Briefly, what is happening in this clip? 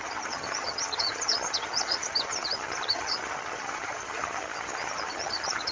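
Painted bunting singing.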